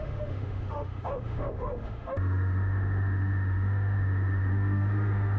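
Motorcycle engine of an AKT TT DS 200 running on a dirt trail, with a dog barking several times in the first two seconds. About two and a half seconds in, the sound changes abruptly to a steady, even engine hum.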